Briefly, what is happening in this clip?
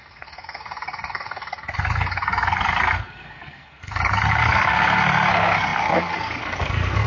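Farm tractor engines running and being driven.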